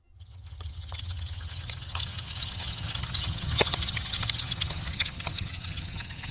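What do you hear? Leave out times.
Chunks of wild boar meat frying in a skillet over a small gas stove: a steady sizzle with scattered pops and crackles.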